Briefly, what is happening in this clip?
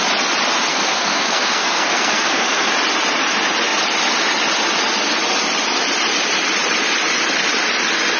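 Water pouring over rocks in small cascades and rushing along a shallow stream: a steady, unbroken splashing rush.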